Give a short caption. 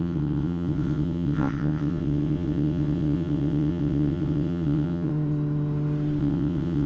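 Honda CBR600RR inline-four engine running at high, steady revs on the move.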